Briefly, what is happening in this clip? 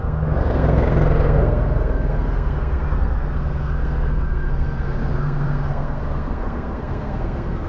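Several police sirens wailing at once, their rising and falling tones overlapping, over a steady low rumble of vehicle engines.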